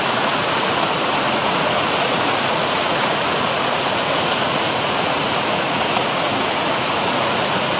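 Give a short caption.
Heavy rain falling steadily: an even, unbroken hiss.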